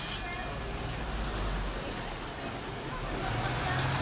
Sound effects > Vehicles
Bus coming towards mic